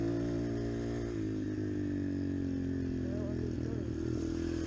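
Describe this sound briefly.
Yamaha dirt bike engine running under way across rough ground, mostly at a steady pitch.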